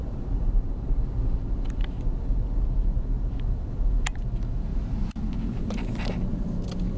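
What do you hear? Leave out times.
Car cabin road noise while driving slowly: a steady low rumble of engine and tyres, with occasional light clicks and knocks.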